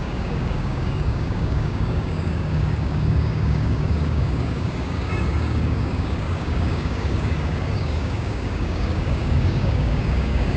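Street traffic: a steady low rumble of cars passing on the road alongside.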